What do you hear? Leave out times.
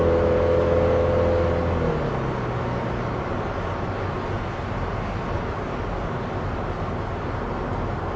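School bus engine under hard acceleration after a transmission kickdown.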